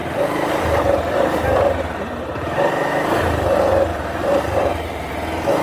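Motorcycle engine running at low revs as the bike is eased slowly over rough ground.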